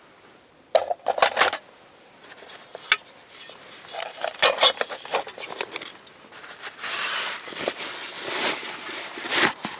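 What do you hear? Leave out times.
Metal camp cookware clinking and clattering as a pot, a nesting pan, a grill grate and utensils are handled and packed away. The clinks come in a few scattered clusters with quiet stretches between.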